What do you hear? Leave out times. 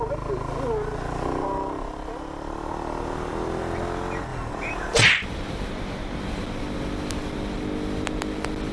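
Honda Winner X 150 single-cylinder motorcycle engine running under way with road and wind noise.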